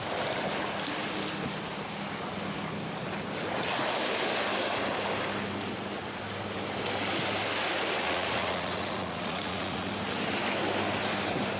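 Small waves washing against the shore in slow swells about every three to four seconds, over a steady low engine hum of passing vessels.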